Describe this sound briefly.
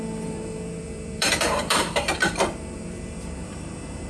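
Dishes and kitchenware clinking and knocking as they are put away into kitchen drawers and a wall cabinet's dish rack, in short clusters of sharp clinks.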